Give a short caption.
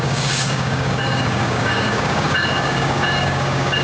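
Metrolink commuter train pulled by a diesel locomotive rolling through the station: a steady low engine rumble with rolling car noise. A repeated ringing tone sounds through it, and a thin whine rises slowly in pitch.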